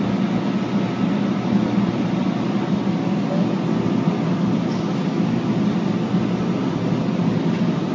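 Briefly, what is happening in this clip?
Cremation furnace running: a steady drone of its burners and blower fans, an even rushing noise with a constant hum through it.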